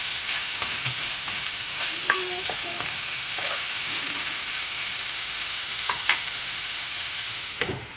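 Diced chicken and mixed vegetables sizzling in a wok while a spatula stirs them, with a few sharp knocks of the spatula against the pan. The sizzle drops away about eight seconds in.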